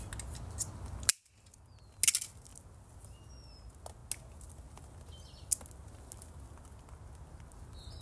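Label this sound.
irrigation tubing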